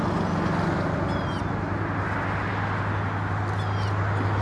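A steady low hum under an even rushing background noise, with a bird giving a few short, high chirping calls, about two seconds apart.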